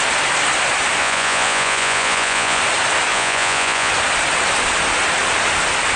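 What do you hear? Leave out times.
Steady rain falling on grass, leaves and puddled ground, an even hiss that holds at one level throughout.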